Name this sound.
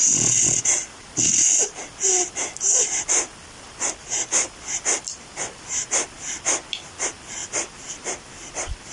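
dog breathing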